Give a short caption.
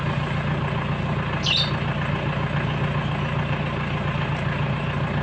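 An engine idling steadily, with a few short clicks and knocks from a hand grease gun being worked on a PTO shaft universal joint.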